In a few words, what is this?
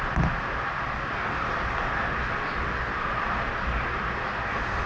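ambient noise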